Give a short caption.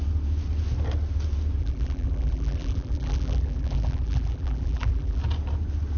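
Steady low rumble of a Nitehawk sweeper truck's engine running.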